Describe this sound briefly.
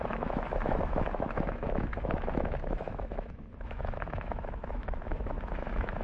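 Bicycle tyres crunching over a gravel path with a constant crackle, under a low rumble of wind on the microphone.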